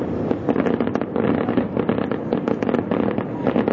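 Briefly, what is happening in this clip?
Distant aerial fireworks display: shells bursting in a rapid, unbroken run of bangs and crackles.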